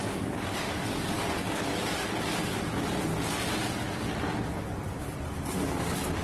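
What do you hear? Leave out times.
A large Cock brand 70 cm ground chakkar (ground-spinner firework) spinning on concrete while its charge burns: a steady, loud rushing hiss of spraying sparks that swells and dips.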